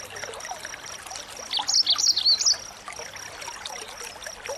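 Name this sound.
songbird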